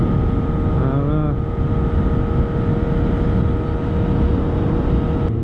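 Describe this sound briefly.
Sportbike engine with wind rush, cruising steadily at highway speed.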